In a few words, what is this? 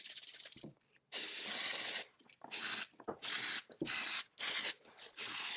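spray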